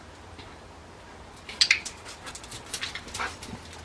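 A Rottweiler gives a single short, sharp vocal sound about two seconds in, followed by a few lighter ticks and taps.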